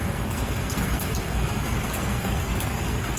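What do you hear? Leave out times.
Steady rain falling at night, with frequent sharp drops ticking close by.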